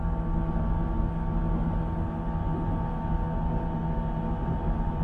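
Running sound of a 475-series express-type EMU, heard from the vestibule of motor car KuMoHa 475-42: a steady whine from the MT54 DC traction motors and the meshing 19:80 reduction gears over wheel-and-rail rumble, the train holding a steady speed.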